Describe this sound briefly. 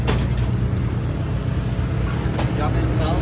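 A vehicle engine idling steadily, a low even hum, with a couple of light knocks early on and quiet talking over it.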